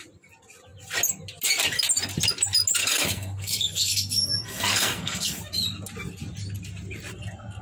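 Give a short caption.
Rusty metal coop door being unlatched and handled: scattered clattering knocks, with a louder thump as it starts to open. Birds flap and chirp throughout.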